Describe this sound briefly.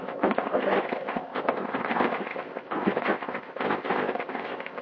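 Horse-drawn wagon passing.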